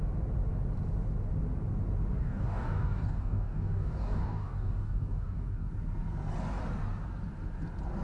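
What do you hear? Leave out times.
Steady low rumble of a car's engine and tyres heard from inside the cabin while driving on the road.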